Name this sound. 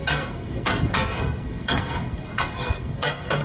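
spatula on griddle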